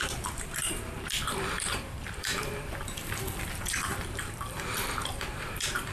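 Close-up wet chewing of a mouthful of chicken noodles (mie ayam): irregular sharp mouth clicks and smacks, several a second, while a spoon and fork stir and lift the noodles in the bowl.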